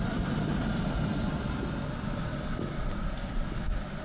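Steady low vehicle rumble with wind on the microphone, and a couple of faint knocks near the end.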